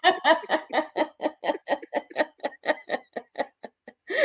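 A person laughing hard in a long run of short rhythmic ha-ha pulses, about five a second, dying down near the end.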